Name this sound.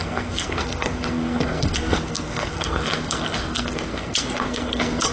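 noodle slurping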